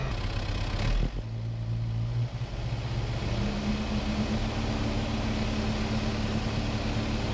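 Kubota tractor's diesel engine running loud and steady, with an abrupt change in the sound about half a second in.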